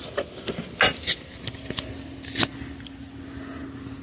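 A few sharp plastic clicks and taps as a cap is put back on a plastic bottle of power steering fluid, the loudest a little past halfway, with quiet between.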